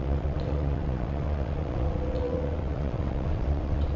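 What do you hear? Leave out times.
Kawasaki light rail train running along the track, heard from inside the trailer car: a steady low rumble of wheels on rail.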